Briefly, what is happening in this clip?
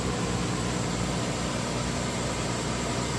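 Car ferry's engine running steadily under way: an even, low hum with a haze of noise over it.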